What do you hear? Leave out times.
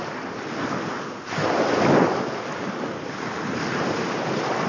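Sea waves breaking on a shore.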